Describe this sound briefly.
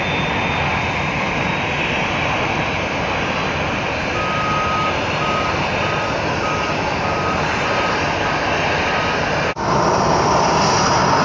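Boeing 737-800's CFM56 turbofan engines running at low power as the jet rolls out and taxis: a steady jet rumble and hiss.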